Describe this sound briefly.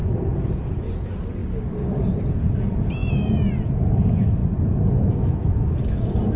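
Cat meowing a few times.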